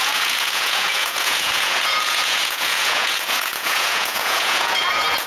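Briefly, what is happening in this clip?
Strings of firecrackers going off in a dense, unbroken crackle of rapid sharp bangs.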